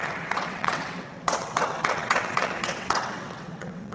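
Scattered hand clapping that thins out to a few claps and dies away after about three seconds.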